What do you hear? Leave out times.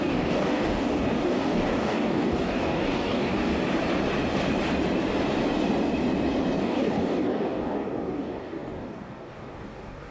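Container freight train rolling past, wagons clattering over the rails with a steady loud rumble.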